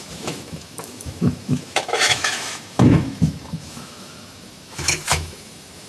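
Scattered clinks and knocks of enamel plates and metal cutlery being handled while food is served, with one louder knock about two and a half seconds in.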